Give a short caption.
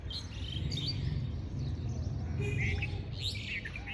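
Small birds chirping.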